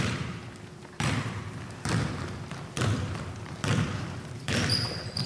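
A basketball dribbled on a hardwood gym floor: six sharp bounces a little under a second apart, each ringing out in the big hall. Near the end, a few short high squeaks, as of sneakers on the floor.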